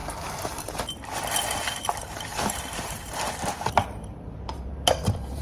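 A steady hiss with small clicks and rustles of kitchen handling, which drops away about four seconds in. Then a glass jar knocks down on a stone counter, followed by a couple of light clinks.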